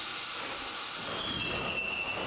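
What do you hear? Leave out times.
R42 subway train closing its sliding doors and starting to pull out.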